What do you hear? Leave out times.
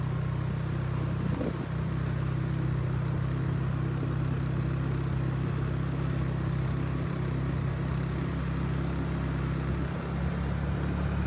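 Motorcycle engine running steadily under way, heard from the rider's seat.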